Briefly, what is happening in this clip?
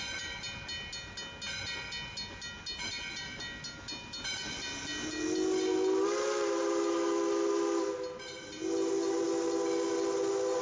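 ALCo-built 2-8-2 Mikado steam locomotive No. 40 drawing closer, its exhaust beating in a fast, even rhythm.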